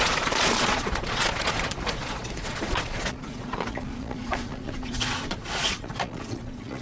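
Bubble wrap and a clear plastic bag rustling and crinkling as a blue plastic mounting bracket is unwrapped. After about three seconds the rustling thins to scattered light clicks and knocks as the bracket is handled.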